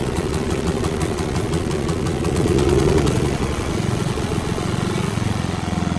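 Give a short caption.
John Deere 111 lawn tractor's Briggs & Stratton 11 horsepower engine starting abruptly and running steadily on a newly replaced fuel filter, fuel lines and spark plug.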